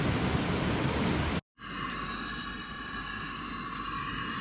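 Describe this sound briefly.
Waterfall: a steady rush of falling water.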